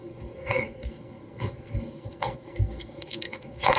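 Plastic screw cap being twisted open on a PET bottle: a scatter of small, separate clicks and crackles as the cap turns, with a louder cluster of clicks near the end.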